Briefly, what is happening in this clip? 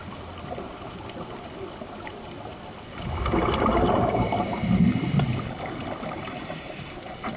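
Scuba diver's regulator breathing heard underwater: a hiss on each inhale and a bubbling rush on each exhale, four breaths over a steady background of water noise.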